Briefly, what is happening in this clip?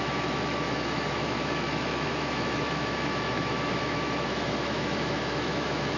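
A farm vehicle's engine running at a steady speed: a constant drone with a few held whining tones.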